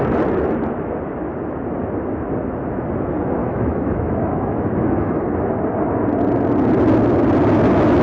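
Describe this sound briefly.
Sukhoi Su-35's twin afterburning turbofan engines: loud jet noise that swells and fades several times as the fighter flies its display manoeuvres.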